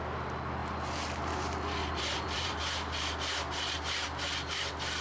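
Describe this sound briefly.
Wooden-frame bucksaw cutting through a dry hardwood branch.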